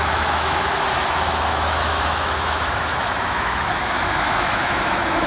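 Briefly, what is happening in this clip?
Highway traffic: steady tyre and engine noise.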